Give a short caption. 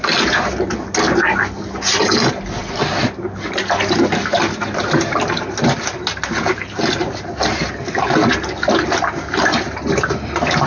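Cattle slurping and lapping watery feed from a metal basin and a small metal pail, with many irregular wet smacks and clicks.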